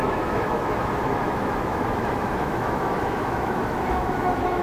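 Rubber-tyred VAL metro car heard from inside while running through a tunnel: a steady rumble with a faint motor whine whose pitch falls late on as the train slows for a station.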